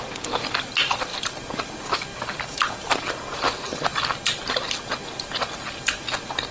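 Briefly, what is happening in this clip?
Close-up eating sounds: chewing beef pho rice noodles, with scattered sharp wet clicks and a metal fork working in a glass bowl.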